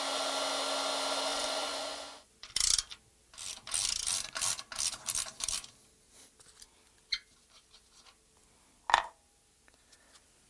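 A DeWalt heat gun blowing steadily with a fan hum, heating seized spider-arm bolts, cut off about two and a half seconds in. After it comes a run of short scratchy bursts, then faint ticks, and one sharp knock about nine seconds in.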